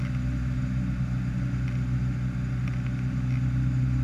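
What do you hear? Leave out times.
Ultralight trike's engine and propeller droning steadily in flight.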